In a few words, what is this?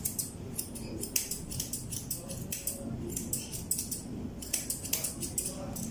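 scissors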